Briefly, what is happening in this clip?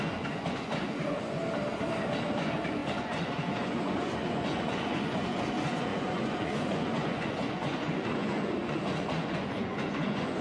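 JR West 'Haruka' limited express electric train, a Hello Kitty-wrapped 281 series, running along the station track with wheels clattering over rail joints.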